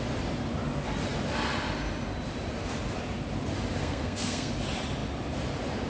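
Steady running noise of a bacon slicing line's conveyors and machinery. Two short hisses sound over it, one about two seconds in and another about four and a half seconds in.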